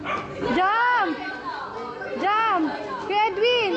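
Four dog-like yelping barks, each rising and then falling in pitch: one about a second in, one past the middle, and two in quick succession near the end.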